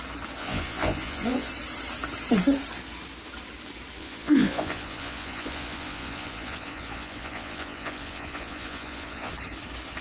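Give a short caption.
Chicken breasts sizzling steadily in oil in a skillet with sliced bell peppers and onions. A few sharp knocks of a fork against the pan come through.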